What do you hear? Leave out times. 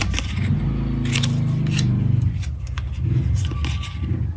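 Glossy photocards being handled and flipped one by one, with many sharp clicks and snaps of card against card and fingers.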